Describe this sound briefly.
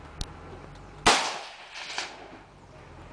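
Colt M4 carbine firing 5.56 mm single shots from prone, slowly and deliberately.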